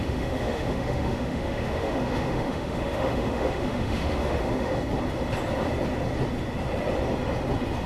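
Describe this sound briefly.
Freight train of tank wagons passing over a level crossing.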